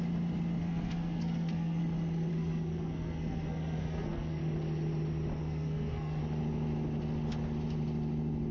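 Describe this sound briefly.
Mack semi truck's diesel engine and exhaust running as the truck drives slowly.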